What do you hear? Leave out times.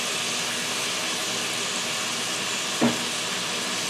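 Frozen baby carrots and sweet red pepper strips sizzling steadily in melted butter in a frying pan. A few brief knocks sound over it.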